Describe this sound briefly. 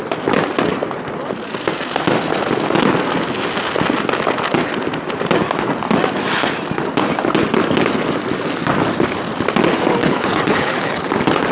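Many fireworks going off at once: rockets launching and bursting in a dense, continuous barrage of bangs and crackles, with a few short falling whistles.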